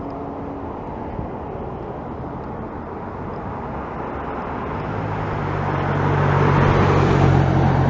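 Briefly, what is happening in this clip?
Two road vehicles driving past one after the other, each a swell of tyre and engine noise that rises and fades.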